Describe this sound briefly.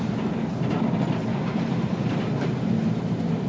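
Steady low rumble of a ship under way in heavy seas, heard from inside behind the window glass: engine and hull noise mixed with the wind and sea outside.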